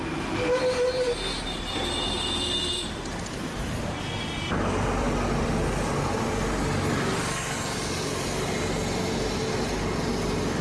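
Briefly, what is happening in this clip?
Suburban electric multiple unit train running.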